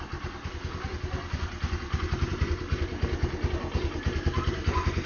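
Honda Dio scooter's single-cylinder four-stroke engine idling, a fast, even low pulsing.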